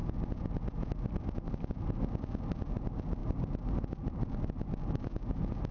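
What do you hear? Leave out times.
Wind buffeting and road noise through open car windows, a steady low rumble with a pitter-patter flutter.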